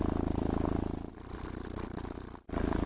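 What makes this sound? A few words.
cat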